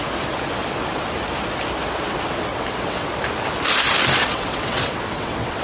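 A few faint scissor snips over a steady rustle of wind-blown leaves; about four seconds in, tissue paper rustles loudly for about a second as it is handled and moved aside.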